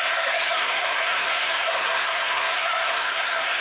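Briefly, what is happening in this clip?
A steady mechanical whirr holding one constant pitch over a broad hiss, with no change in speed or level.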